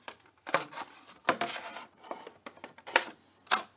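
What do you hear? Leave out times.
Thin clear plastic blister packaging being pried apart and handled, giving irregular crackles, clicks and crinkles.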